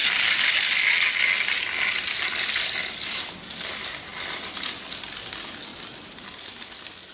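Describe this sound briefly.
Outdoor street noise.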